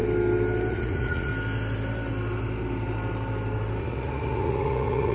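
John Deere mini excavator's diesel engine running steadily under working load, with a whine that wavers slightly in pitch as the boom and bucket are worked.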